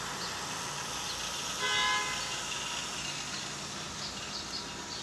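Steady street traffic noise, with a car horn sounding once, briefly, about two seconds in.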